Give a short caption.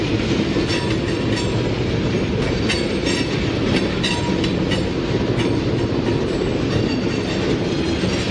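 Freight train of tank cars rolling steadily past, with a continuous rumble of wheels on rail.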